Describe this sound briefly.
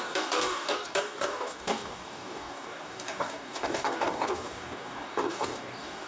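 Repeated sharp hammer knocks on the magneto-side cover of a Hero Passion Pro BS6 motorcycle engine, knocking it loose because it is stuck tight on its first removal.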